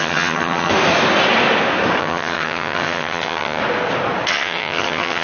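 Youth ice hockey game noise: a steady wash of rink sound and background voices, broken by sharp clacks and knocks of sticks, puck and boards, the loudest about four and a half seconds in.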